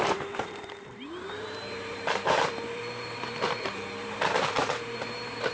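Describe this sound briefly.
Compact upright vacuum cleaner running on carpet.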